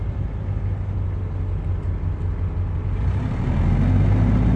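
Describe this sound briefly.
Allis-Chalmers ACC 30 forklift's LP-gas engine running as the forklift is driven, speeding up and easing off several times.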